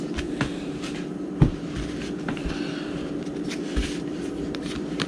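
Baseball trading cards being handled and laid onto piles on a table: faint slides and light taps, with a couple of sharper taps about one and a half and three and a half seconds in, over a faint steady hum.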